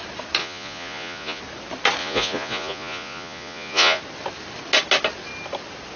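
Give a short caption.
Irregular light clicks and taps of handling a carbon fishing rod with a metal joint sleeve on a wooden work board, about a dozen spread unevenly.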